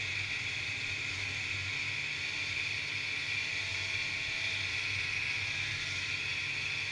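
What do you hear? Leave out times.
Snowmobile engine running steadily at cruising speed.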